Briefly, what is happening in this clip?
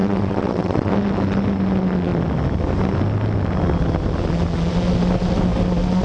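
Blade 350QX quadcopter's four electric motors and propellers humming steadily in flight, heard close up from a camera mounted on the drone.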